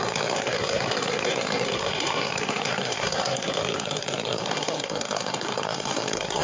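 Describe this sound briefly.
Chainsaw idling steadily.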